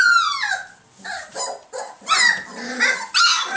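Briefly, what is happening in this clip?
A litter of standard poodle puppies yipping and barking, many short high-pitched calls overlapping with hardly a break.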